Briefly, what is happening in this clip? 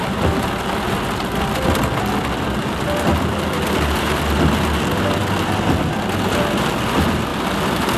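Heavy rain beating on a car's roof and windshield, heard from inside the cabin, over a steady low rumble of the car moving along the flooded road.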